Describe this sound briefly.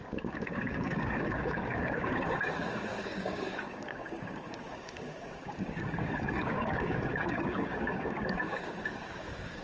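Scuba regulator breathing heard underwater.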